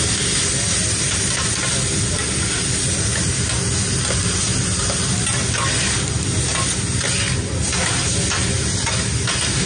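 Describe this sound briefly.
Steak, onions and peppers sizzling on a flat-top griddle while two metal spatulas chop and scrape through them, giving frequent sharp metal clacks over the steady sizzle. A steady low hum runs underneath.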